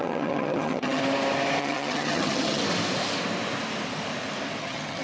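Vintage Porto tram running, first heard on board as a steady whine over rumbling running noise, with a sharp click about a second in. Then comes a plainer running noise that slowly fades as the tram moves away along the track.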